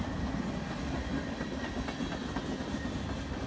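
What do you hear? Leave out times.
Mixed freight train's cars (autoracks and tank cars) rolling past on the rails.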